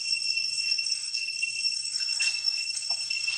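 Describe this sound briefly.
Steady high-pitched insect drone made of two even tones.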